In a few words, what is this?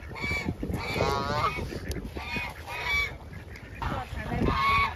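goose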